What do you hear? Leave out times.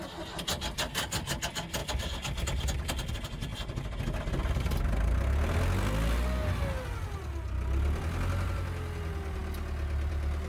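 Ford 5000 Super Major's diesel engine cold-starting at −10 °C on glow plugs alone, without pre-heat.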